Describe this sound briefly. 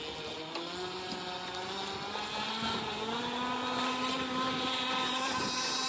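Pro Boat Rockstar 48 radio-controlled catamaran's brushless electric motor whining at speed across the water. The pitch rises and falls with throttle and turns.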